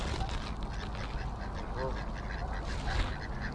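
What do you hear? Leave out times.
Mallards quacking and Canada geese calling.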